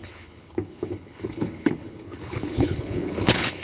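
Rustling and scattered knocks from someone moving about inside a truck cab and handling the phone, with a louder clatter about three and a half seconds in.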